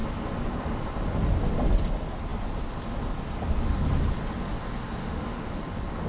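Steady rumble and hiss of a car on the move, heard from inside the cabin through the dashcam's microphone.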